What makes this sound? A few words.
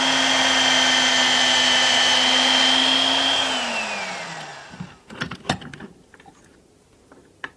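drill press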